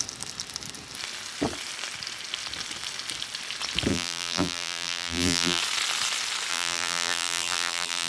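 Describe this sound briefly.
Food sizzling steadily in a frying pan.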